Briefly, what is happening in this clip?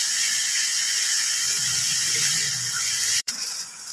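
Vegetables and noodles sizzling in a hot frying pan as they are stirred with a slotted spatula, a steady hiss with a couple of light clicks.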